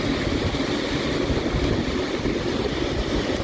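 Steady rush of river water flowing below a dam's floodgates, with gusty wind buffeting the microphone.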